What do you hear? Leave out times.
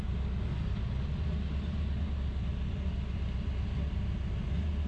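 Car engines running at low speed as show cars drive out of a parking lot: a steady low rumble.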